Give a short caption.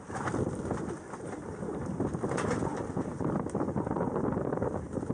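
Sailboat hull pushing slowly through a thick mat of floating sargassum seaweed.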